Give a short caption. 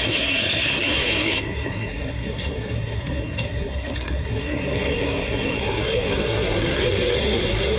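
Radio-controlled model Cat mining machines (6015B excavator and 793D haul truck) working, their engine sound revving up and down in pitch over a steady low hum.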